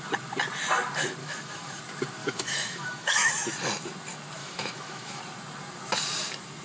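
A few short bursts of stifled, breathy laughter inside a car, over a steady low hum. The loudest burst comes about two and a half seconds in and another just before the end.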